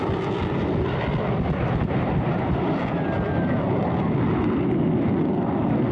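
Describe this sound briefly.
Twin General Electric F414 turbofans of an F/A-18 Super Hornet making a loud, steady jet roar on a low pass, with a faint whine that glides in pitch.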